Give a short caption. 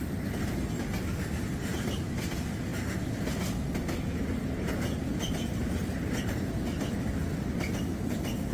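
Freight train of bogie tank wagons rolling past close by: a steady, loud rumble of steel wheels on rail, broken by many short clicks as the wheels run over rail joints.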